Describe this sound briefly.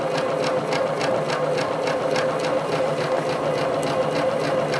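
Domestic sewing machine running steadily with a free-motion quilting foot, the needle stitching fast and evenly with a constant hum.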